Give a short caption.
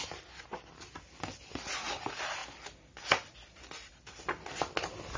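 Pages of a paperback picture book being opened and turned by hand: soft, irregular paper rustles and crinkles.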